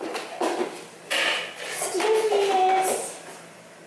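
A few light knocks, then a short breathy vocal burst about a second in, followed by a high-pitched voice holding one wordless sound for about a second.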